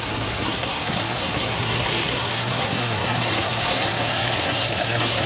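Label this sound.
train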